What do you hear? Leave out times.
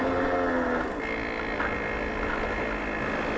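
Babetta 210 moped's 50 cc single-cylinder two-stroke engine running while riding a rough dirt track, with a low rumble underneath.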